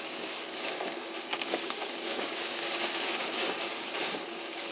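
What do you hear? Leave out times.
Typhoon rain pelting a car's roof and windshield, heard from inside the cabin: a dense steady patter full of sharp drop hits, over a faint steady hum.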